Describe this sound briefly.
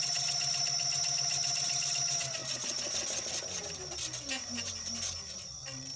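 Hoverboard hub motor driving a rewired washing machine motor as a generator, running with a steady electric whine and hum.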